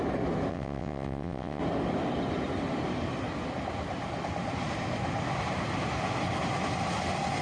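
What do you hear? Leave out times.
Red Meitetsu electric train passing on the tracks below.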